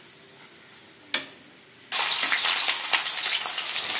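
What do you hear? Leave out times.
Two light clicks.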